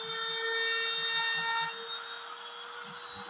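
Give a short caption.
Compact hand-router spindle of a small DIY CNC router running at a steady high whine while its bit carves into an MDF board, with the hiss of the cut beneath.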